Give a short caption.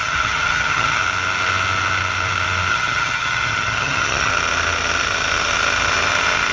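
Paramotor engine and propeller running steadily in flight: an even drone with a strong steady whine and a low rumble that swells and fades.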